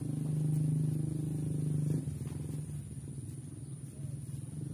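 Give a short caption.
A small vehicle engine running close by.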